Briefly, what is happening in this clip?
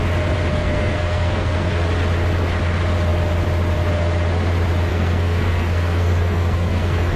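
Case IH 7220 tractor's six-cylinder diesel engine running steadily under load while driving a Kuhn Knight slinger manure spreader that is throwing manure.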